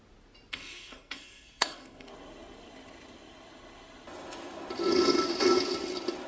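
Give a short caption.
TIG welding arc on a steel vessel at a galvanized pipe fitting.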